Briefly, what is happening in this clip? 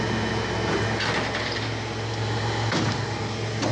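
Molding machine for shoe buckles running through its cycle.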